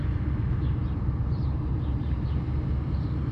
An der Anlegestation Hügel der Weissen Flotte. Der Klang eines Flugzeugüberflugs über den see, dann die Ankunft eines Boots, Passagiere, die das Boot besteigen und die Abfahrt des Bootes.
At the landing station Hügel of the white fleet. The sound of a plane crossing the lake, the arrival of a boat, passengers talking and entering the boat and the departure of the boat.
Projekt - Stadtklang//: Hörorte - topographic field recordings and social ambiences